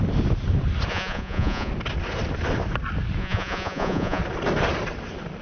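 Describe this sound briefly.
Wind rushing over the camera microphone, mixed with the hiss and scrape of skis turning on firm, tracked snow, swelling and easing with each turn.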